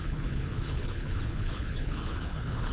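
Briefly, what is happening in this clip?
Rainy-day street ambience: a steady low rumble with scattered light ticks and taps.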